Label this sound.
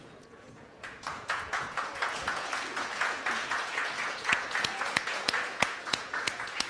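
applause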